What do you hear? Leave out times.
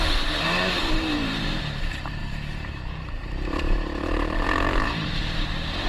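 Motocross bike's engine heard from the onboard camera during a ride, its pitch repeatedly rising and falling as the throttle opens and closes.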